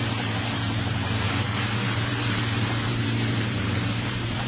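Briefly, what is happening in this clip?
The engine and rotor of a small homemade single-seat helicopter, running at high power at a steady pitch.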